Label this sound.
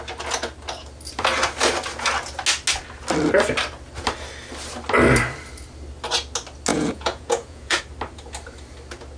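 projector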